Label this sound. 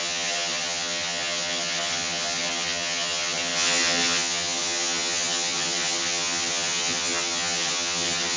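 waterfall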